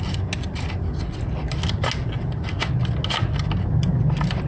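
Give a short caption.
120 film backing paper being threaded into the take-up slot of a Rolleiflex SLX film cartridge and wound on by hand: papery rustling and crackling, with scattered small sharp clicks from the plastic cartridge and spool.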